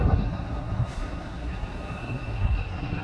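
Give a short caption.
Road traffic going by.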